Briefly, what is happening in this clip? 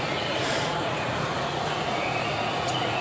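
A recorded long, high, held call played back over a lecture-hall sound system.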